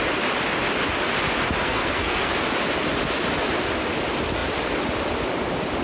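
Small waves washing onto the beach in a steady surf, with wind rumbling on the microphone.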